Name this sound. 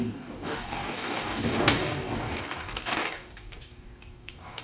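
chip bag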